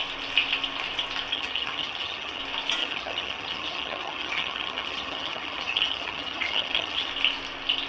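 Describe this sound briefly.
Stuffed bitter gourds frying in shallow oil in an aluminium wok: a steady sizzle flecked with small crackles and pops.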